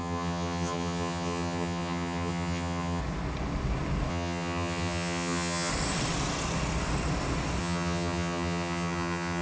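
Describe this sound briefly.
Steady road and traffic noise of a car driving through city streets, heard from inside the cabin with a side window partly down.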